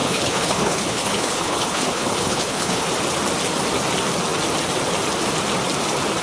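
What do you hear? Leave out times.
Heavy monsoon rain pouring down steadily, a constant even hiss that neither builds nor eases.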